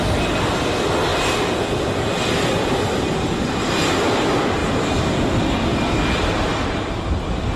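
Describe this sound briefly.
Airbus A320-200's jet engines spooling up to takeoff thrust for the takeoff roll.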